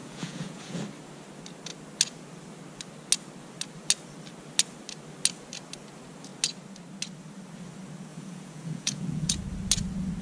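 Sharp, irregular clicks from hand work at a small metal twig stove, about a dozen spread over several seconds, then a quicker run of five near the end. A low rumble comes in about eight and a half seconds in.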